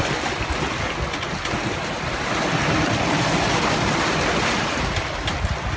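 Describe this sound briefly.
Steady rush of sea water and wind around a sailboat.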